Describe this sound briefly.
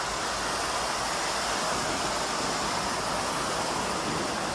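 Heavy rain falling in a city, a steady hiss, with traffic on the wet road.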